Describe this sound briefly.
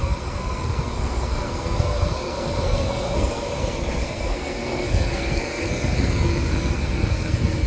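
Low, steady rumble of passing vehicles.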